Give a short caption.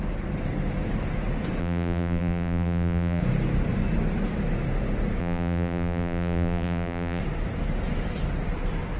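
Steady low rumble of motor-vehicle engines, buses and road traffic.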